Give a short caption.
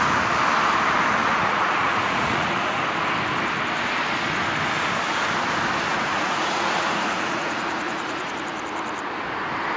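Jet engines of a taxiing Airbus A321-231, its IAE V2500 turbofans at low thrust, giving a steady rushing whine over a faint low hum.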